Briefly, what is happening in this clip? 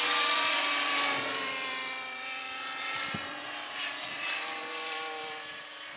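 JR Vibe 50 radio-controlled model helicopter in flight, its engine and rotor whine rising and falling in pitch as it manoeuvres.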